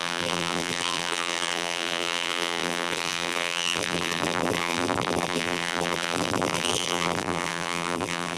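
A theme-park ride car in motion: dense rattling, rushing noise with high wavering squeals, loudest from about four to seven seconds in and easing off after about seven and a half seconds.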